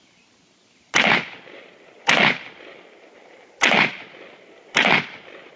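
Four pistol shots, a little over a second apart, each trailing off in a short echo.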